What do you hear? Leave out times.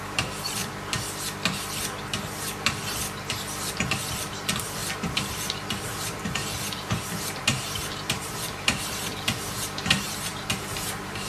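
1000-grit stones of a Wicked Edge guided sharpener stroked along the edge of a clamped Hogue EX-03 knife blade.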